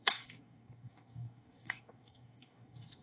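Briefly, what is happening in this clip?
Fingernails picking and scratching at the wrapping on a tarot card deck, making faint, irregular clicks and short crinkling rustles as the wrap resists coming off.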